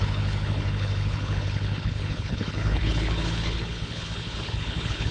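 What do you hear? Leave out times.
John Deere 2250 tractor's diesel engine working steadily while it drives a Polish rotary mower through alfalfa. The sound is loud.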